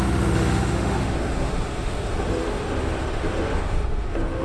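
Volkswagen Type 2 bay-window bus's air-cooled flat-four engine running as the van drives past on the street. Its low engine note is strongest for the first second and a half, then gives way to more even street traffic noise.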